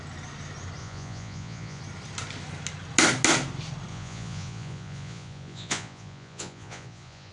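Steady low background hum with a few sharp clicks of combs and hand tools being handled, the loudest two close together about halfway through.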